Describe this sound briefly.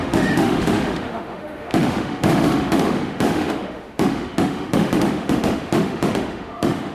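Aerial fireworks display.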